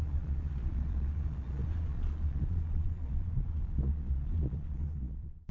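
Wind buffeting an action camera's microphone on an open rooftop, a loud low rumble that rises and falls in gusts, with a faint hum of city traffic under it. The sound drops out abruptly near the end.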